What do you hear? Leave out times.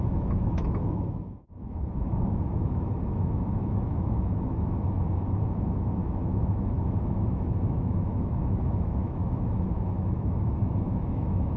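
Cabin noise of a 2020 Fiat Toro Volcano 2.0 diesel pickup cruising at highway speed, around 100 km/h: a steady rumble of tyres, road and engine.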